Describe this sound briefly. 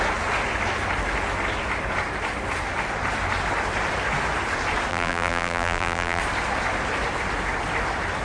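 Concert audience applauding steadily, greeting the soloists and conductor as they come on stage.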